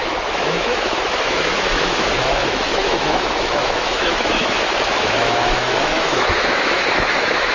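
Shallow water rushing steadily down a limestone cascade, with faint voices now and then.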